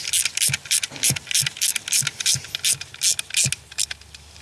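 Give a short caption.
Screws being driven by hand into a car seatbelt retractor housing with a Torx T15 screwdriver.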